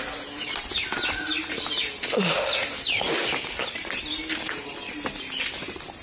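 Steady high-pitched drone of insects, with scattered light clicks and a brief falling sound about two seconds in.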